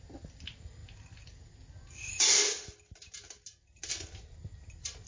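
Popcorn kernels poured from a mug into a stainless steel pot with oil in it, a loud half-second rush about two seconds in, followed by scattered clicks and knocks of kernels and the mug against the pot.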